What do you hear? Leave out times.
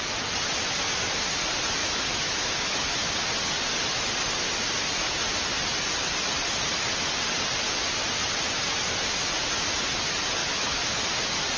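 Steady static hiss.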